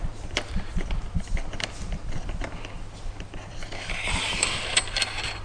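Metal bolt fixings slid by hand along the open-ended channel of a Mercedes-Benz Sprinter's factory roof rail, giving scattered light metallic clicks and scrapes.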